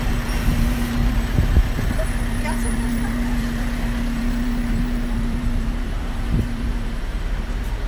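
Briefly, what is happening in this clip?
City street traffic: a steady low rumble of passing cars and buses.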